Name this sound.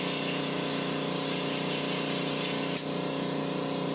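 bead blaster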